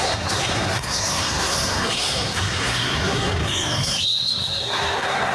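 Basketball game play on an indoor court: the ball bouncing on the floor, with sneakers giving short high-pitched squeals, one longer squeal about four seconds in.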